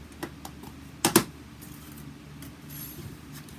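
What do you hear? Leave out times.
Hard plastic knocks and clatter of a die-cutting and embossing machine and its cutting plates being set down and handled on a hard countertop.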